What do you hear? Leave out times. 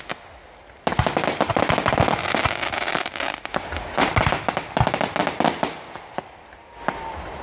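Fireworks display: aerial shells going off in rapid volleys of sharp bangs and crackle.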